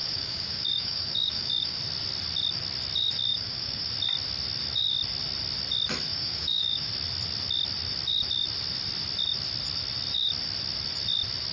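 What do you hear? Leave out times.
Crickets chirping.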